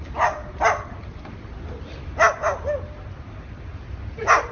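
White cockatoo mimicking a dog, giving short dog-like barks in three quick groups of two or three.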